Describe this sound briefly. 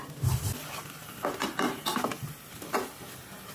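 Metal spoon knocking and scraping against an aluminium pot while mustard masala is stirred over pieces of hilsa fish.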